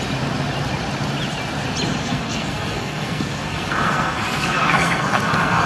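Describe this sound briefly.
Outdoor background of a steady low hum with a few short bird chirps.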